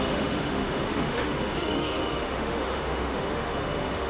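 A car running close by, a steady rumble and hiss, with a brief thin high squeal near the start and another about two seconds in.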